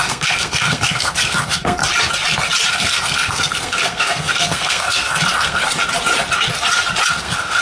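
Metal utensil stirring a thick cherry jam and brown sugar glaze in a stainless steel bowl: quick, repeated scraping and clinking strokes against the bowl, with a faint ringing from the metal bowl.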